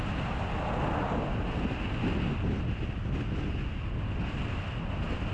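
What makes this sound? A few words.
car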